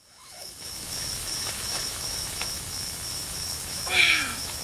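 Outdoor ambience fading in, carried by an insect chirring in steady, evenly spaced high pulses, about three a second. About four seconds in comes one brief, louder sound that falls in pitch.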